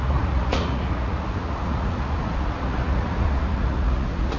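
Steady low rumble of street traffic, with a sharp knock about a second in as sneakers land on a stainless steel handrail, and a louder knock near the end.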